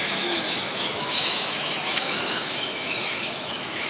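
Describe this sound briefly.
Many small birds chirping at once.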